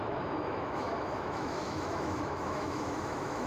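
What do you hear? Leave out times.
MTR M-Train metro car running through a tunnel, heard from inside the car.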